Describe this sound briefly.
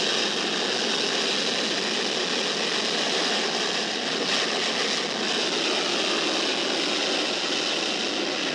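General Electric J79-11B turbojet from an F-104 Starfighter, running in afterburner: a loud, steady rush of jet noise.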